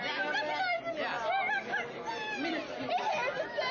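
People talking over one another at close range: lively, unclear chatter and exclamations between several voices.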